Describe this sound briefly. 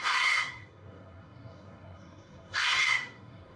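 Pet parrot calling loudly: three calls in quick succession.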